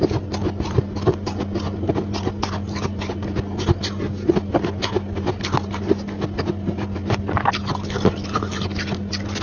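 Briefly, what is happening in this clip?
Soft frost ice crunching close to a clip-on microphone as it is bitten, chewed and squeezed in the hand: a dense, uneven run of small crackles with louder clusters, over a steady low hum.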